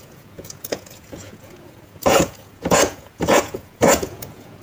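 A hand utensil scraping thick choux pastry dough down the sides of a stainless-steel stand-mixer bowl, with the mixer stopped: about five short scrapes a little over half a second apart, starting about two seconds in.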